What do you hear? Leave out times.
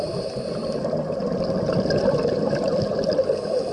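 Scuba diver's regulator breathing heard underwater: a steady muffled rush of water and exhaust bubbles.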